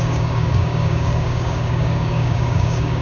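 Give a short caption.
A steady low hum, with a few faint short scratchy sounds over it.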